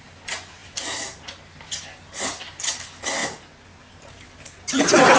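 Soft, irregular eating noises, chewing and small rustles, every half second or so. About five seconds in comes a much louder burst of rustling noise lasting a second or two.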